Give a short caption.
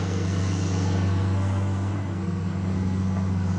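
Caterpillar 336D L ME excavator's diesel engine running steadily under working load while the machine digs and swings.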